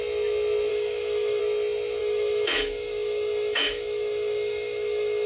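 MaxJax M6K two-post lift's 110-volt electric-hydraulic power unit running with a steady hum as it raises a pickup. About two and a half seconds in come two sharp metallic clacks a second apart, typical of the lift's safety locks dropping into their notches as the carriages climb.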